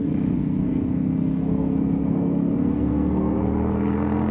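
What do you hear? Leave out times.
Motorcycle engine with an aftermarket exhaust under way, heard from the bike itself over wind rush.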